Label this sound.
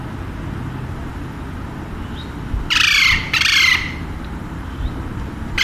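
parakeet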